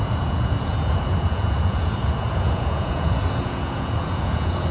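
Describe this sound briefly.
Outdoor night ambience during a lightning storm: a steady low rumble.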